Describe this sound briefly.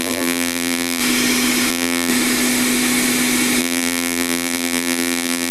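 Hot air rework station blowing steadily with a low hum, heating the solder of a small capacitor so it can be lifted off a logic board.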